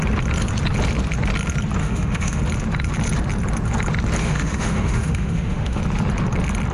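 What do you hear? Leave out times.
Wind rushing over the camera microphone, a steady heavy rumble, mixed with the tyre and frame rattle of a mountain bike riding a rough dirt trail.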